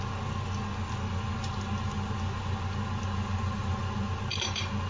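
Stainless steel pot of sinigang broth simmering on the stove under a steady low hum, with two sharp metallic clinks near the end.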